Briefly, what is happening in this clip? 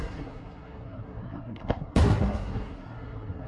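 Aerial firework shells bursting.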